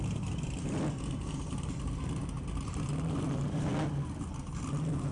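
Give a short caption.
Loud, deep engine rumble from classic American muscle cars pulling away at low speed, running steadily with a few brief surges.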